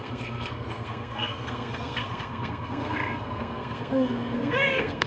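Steady low rumbling, as of a cat purring close to the microphone while kittens suckle on her. About three and a half seconds in, a short rising-then-falling call cuts in briefly.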